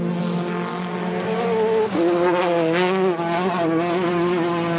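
Peugeot 208 T16 R5 rally car's turbocharged 1.6-litre four-cylinder engine running hard at high, fairly steady revs. There is a brief break in the note about two seconds in, and it sounds harsher after it.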